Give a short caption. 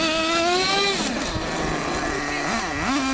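Small two-stroke engine of a radio-controlled combustion car, revving up and down repeatedly in quick rising and falling glides as the car is driven.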